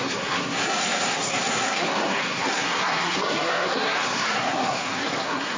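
Indistinct chatter of people in a large hall, with dogs' claws and people's footsteps tapping on the wooden floor as the dogs are walked on leads.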